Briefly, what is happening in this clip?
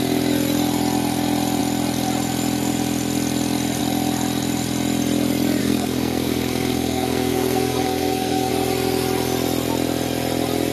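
Motorcycle engine running on LPG, holding a steady, unchanging speed as it drives a makeshift generator.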